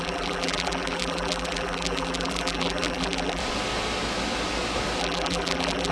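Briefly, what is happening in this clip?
A car capsule's filtered inflation fan running, a steady, even hiss of moving air.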